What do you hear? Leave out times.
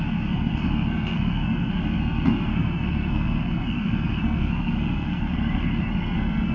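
Class 153 diesel railcar's Cummins engine idling steadily.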